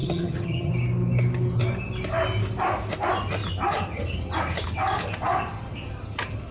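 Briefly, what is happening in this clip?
Kitchen knife chopping parsley on a plastic plate: irregular sharp taps.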